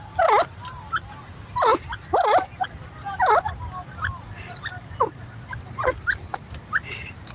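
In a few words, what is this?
francolin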